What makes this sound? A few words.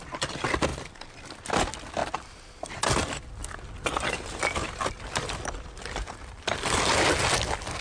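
stones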